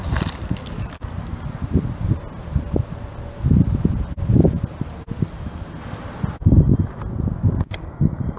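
Irregular low buffeting and thumps on a handheld camera's microphone: wind and handling noise as the camera is moved about outdoors over dry leaves and grass.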